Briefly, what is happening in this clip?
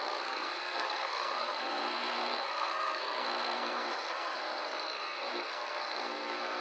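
MasterChef manual espresso machine's pump running with a steady, raspy buzz.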